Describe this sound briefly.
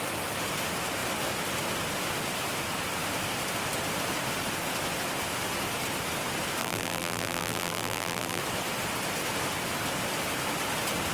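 Steady rain falling, an even hiss of drops.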